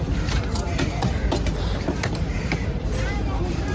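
A knife chopping fish on a cutting block: a string of sharp knocks at uneven intervals, about half a dozen, bunched in the middle, with voices and market bustle behind.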